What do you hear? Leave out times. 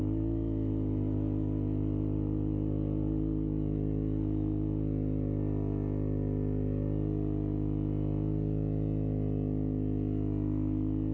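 Can-Am Renegade 1000 XXC ATV's Rotax V-twin engine running under load.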